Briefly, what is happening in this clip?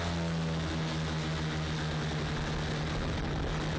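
Lazair ultralight's engines droning steadily in cruise flight, heard from the cockpit with a constant rush of air noise.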